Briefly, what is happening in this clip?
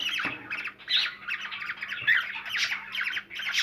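Cockatiels chattering and squawking without a break, a rapid stream of short high calls.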